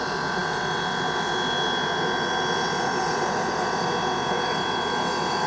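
Steam locomotive standing at rest, giving off a steady hiss of steam with a thin, steady whine running through it.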